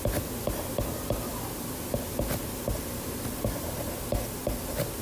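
Stylus tapping and clicking on a tablet's glass screen during handwriting: faint, irregular short clicks, a few each second.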